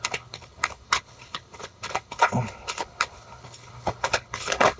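A deck of tarot cards being shuffled by hand: faint, irregular card clicks and snaps, with one louder snap about four and a half seconds in.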